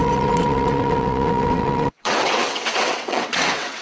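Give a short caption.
Machinery running steadily with a constant high whine.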